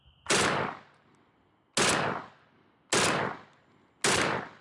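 Hatsan Bulltac 12-gauge semi-automatic bullpup shotgun firing four loud shots in quick succession, a little over a second apart, each followed by a short fading echo.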